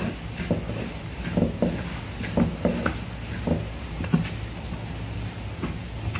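Wooden rolling pin being rolled back and forth over pie dough on a floured wooden counter: soft, irregular knocks and thuds.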